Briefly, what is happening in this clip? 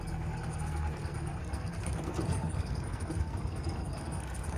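Off-road jeep engine running steadily at low revs, the engine note shifting a little in pitch as it goes.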